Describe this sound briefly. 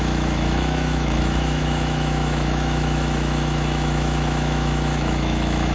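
Gasoline engine of a hydraulic log splitter running steadily. Its note dips briefly a few times as the ram splits logs, and there are a couple of knocks of wood.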